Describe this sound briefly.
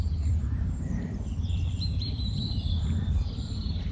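Small birds chirping and singing on and off, over a low steady rumble of outdoor background noise.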